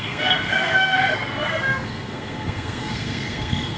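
Steady, distant rumble of a Boeing 787-8 airliner's jet engines as it climbs after takeoff. A bird calls loudly over it for about two seconds near the start.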